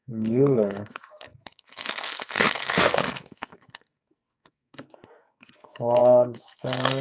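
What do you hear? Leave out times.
Trading card packs and cards being handled.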